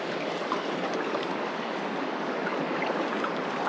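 River water running over rocks and boulders: a steady rushing wash.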